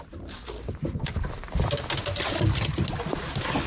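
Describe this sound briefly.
A fish being reeled in on a spinning reel aboard a small fibreglass boat, with irregular knocks and clicks of handling over a low rumble.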